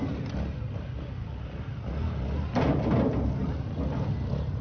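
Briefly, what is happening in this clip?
Off-road police motorcycles running at low revs while a rider works his bike over a stack of tyres.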